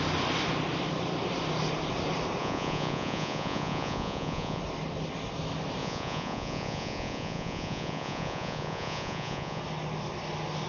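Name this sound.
jet engine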